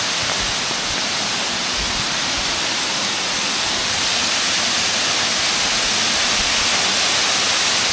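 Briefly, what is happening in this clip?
Waterfall running in heavy flood after a rainstorm, pouring into a plunge pool.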